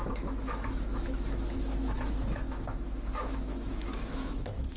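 Whiteboard eraser rubbing across a whiteboard in repeated wiping strokes, with a single sharp click about four and a half seconds in.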